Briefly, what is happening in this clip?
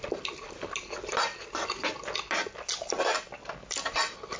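A wooden spoon scraping and knocking against a large pan as the leftover noodles are gathered up, making irregular clicks and scrapes.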